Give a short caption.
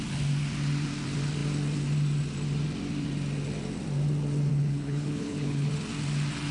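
Ariens Zoom 42 zero-turn mower's engine running steadily while mowing.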